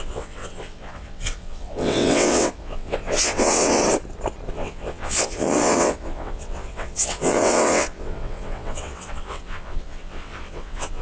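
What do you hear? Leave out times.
Close-miked eating sounds: wet chewing with small mouth clicks and smacks as cream pasta is eaten.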